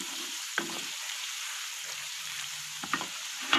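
Sliced onions and chillies sizzling in hot oil in a wok, stirred with a wooden spatula that scrapes and knocks against the pan a few times, the loudest stroke near the end.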